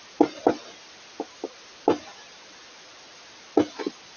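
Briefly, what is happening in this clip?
Irregular sharp taps of a Carolina wren's bill pecking at seed on a clear plastic feeder tray, about a dozen in all.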